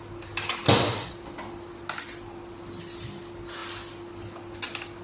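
Handling noises from fitting plastic tubing and handpieces onto a hydra facial machine: a sharp knock about half a second in, then scattered clicks and rustles, over a steady faint hum.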